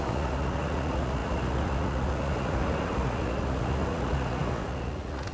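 Steady, low city ambience of distant traffic, fading slightly toward the end, with a few faint clicks near the end.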